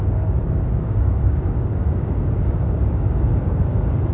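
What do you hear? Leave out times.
Cabin sound of a BMW G30 520i's B48 2.0-litre turbocharged four-cylinder under hard acceleration in fifth gear, a steady low drone heavy with road and wind noise that grows slightly louder as speed climbs.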